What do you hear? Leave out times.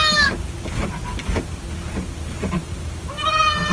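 Savanna goats bleating, a nanny and her newborn kid: three high bleats.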